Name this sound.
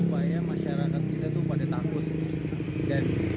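vehicle engine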